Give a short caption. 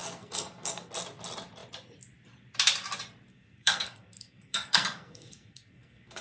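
Socket ratchet wrench clicking in quick runs as screws are driven into a garage door opener rail's wall bracket, with short pauses between runs.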